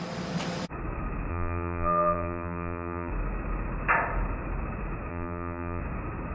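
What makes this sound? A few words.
laser pulse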